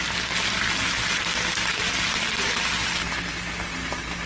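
Sliced zucchini and potatoes sizzling in a frying pan, with a few small crackles. The sizzle cuts off about three seconds in.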